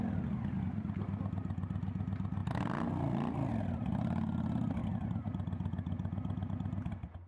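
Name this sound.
motorcycle exhaust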